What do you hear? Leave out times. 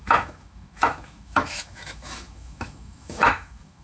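Chef's knife slicing shiitake mushrooms on a wooden cutting board: the blade knocks through the cap onto the board about a dozen times at an uneven pace, some cuts coming in quick pairs.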